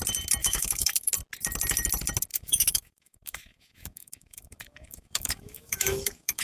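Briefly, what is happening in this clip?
Metal hand tools and suspension hardware clinking and rattling during front strut installation.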